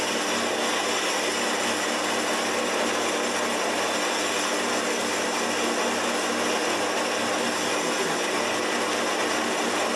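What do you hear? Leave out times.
Small benchtop metal lathe running with a steady motor hum while the turning tool cuts metal from a large nut held in the chuck, throwing off chips.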